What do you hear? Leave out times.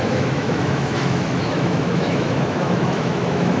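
Indoor market hall ambience: a steady murmur of background voices over a constant low hum.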